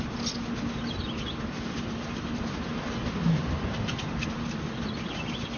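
Small birds chirping a few times over a steady low hum, with a few short clicks in between.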